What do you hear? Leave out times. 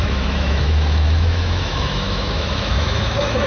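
Street traffic: cars, a van and a motorcycle passing close by, a steady low rumble of engines and tyres that swells a couple of times as vehicles go by.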